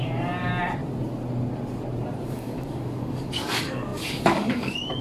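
A short held humming tone near the start, then knocks and scrapes as a wooden longboard is handled and its tail is knocked on the floor about four seconds in, with a brief squeak near the end, over a steady low hum.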